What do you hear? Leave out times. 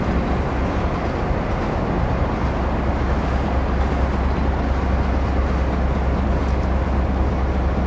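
Diesel locomotive of the ČSD T478.3 class running as it moves away.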